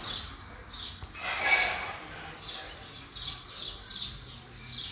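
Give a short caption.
Small birds chirping: many short, high chirps through a fairly quiet background.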